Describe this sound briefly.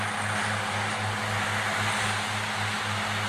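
Claas Cougar 1400 self-propelled mower working a meadow. Its diesel engine runs steadily under load as a constant low hum, with an even hiss from the mowing units cutting grass.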